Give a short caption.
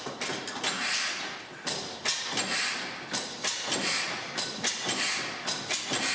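Old stationary engine with large heavy flywheels running, a steady rapid clatter of knocks and clicks from its moving parts.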